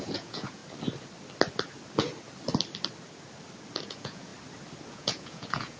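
Irregular soft scuffs, rustles and clicks of a tabby kitten wrestling with and play-biting a person's sleeved arm on a fabric sofa cover, with a sharper cluster about a second in.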